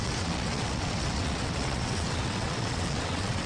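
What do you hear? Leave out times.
River waterfall: water pouring in a steady rush, an even noise with no pauses.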